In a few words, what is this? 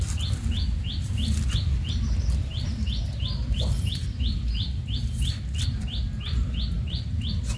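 bird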